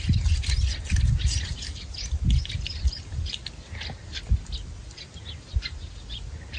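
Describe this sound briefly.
A cat biting and chewing a blade of grass held out to it: faint crunching clicks over a low, uneven rumble.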